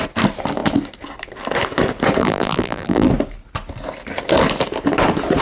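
A cardboard shipping box being opened: a box cutter slicing along the packing tape, then the flaps pulled apart, giving a run of irregular scrapes, crackles and rustles.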